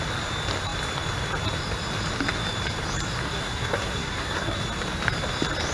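Rain falling steadily on forest foliage: an even hiss with scattered ticks of drops hitting leaves.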